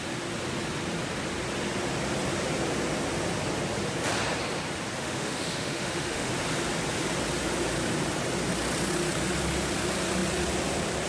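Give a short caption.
Several go-kart engines running together on an indoor track, heard as a steady, dense wash of engine noise in the hall.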